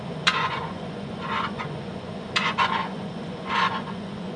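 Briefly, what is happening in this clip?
Thick spicy tteokbokki and ramen sauce bubbling and sizzling in a shallow pan on a gas burner, with metal tongs stirring, scraping and tapping against the pan.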